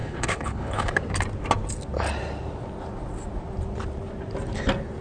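Vending machine change return and dispenser flap being handled: a quick run of sharp metallic clicks and clinks from about half a second to two seconds in, then a single click near the end.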